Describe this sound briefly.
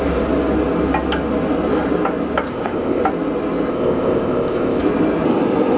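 Hydraulic forging press running with a steady mechanical drone while its ram squeezes a hot steel block.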